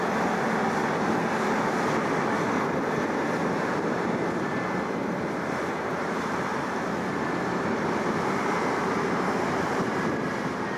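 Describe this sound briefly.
New Holland CR9.90 combine harvester running in the field, a steady dense machine noise of engine and threshing drives.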